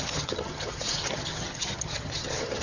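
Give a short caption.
Wych elm bark strips being wrapped and pulled tight around the crossing of two hazel poles: faint, irregular rustling with many small crackles and clicks.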